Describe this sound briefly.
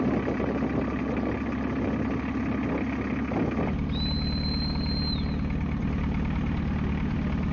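Boat engine running steadily under way.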